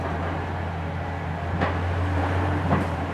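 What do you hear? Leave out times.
Diesel engine of a Hitachi ZX 870-3 high-reach demolition excavator running steadily, with a few sharp knocks.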